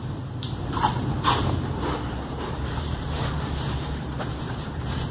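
A person chewing crunchy puffed cheese curls, with two short, sharp crunches about a second and one and a half seconds in. Near the end come faint rustles of a paper napkin as fingers are wiped.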